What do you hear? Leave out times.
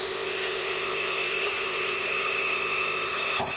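Battery-powered hydraulic rescue ram running with a steady motor whine as it pushes a car's dashboard up and forward.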